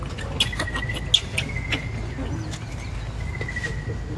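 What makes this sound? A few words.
baby monkey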